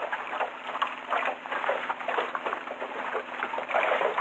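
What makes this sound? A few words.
water lapping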